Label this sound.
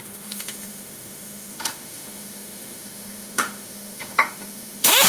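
air wrench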